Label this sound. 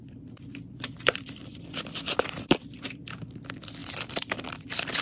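foil wrapper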